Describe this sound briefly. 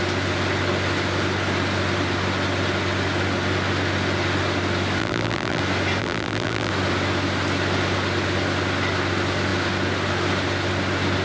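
Truck-mounted borewell drilling rig running steadily while drilling, its engine-driven ELGi air compressor giving a constant low drone under an even hiss.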